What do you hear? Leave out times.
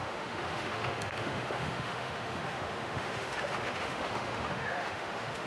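Steady rush of a fast-flowing river, with a few brief sharp clicks.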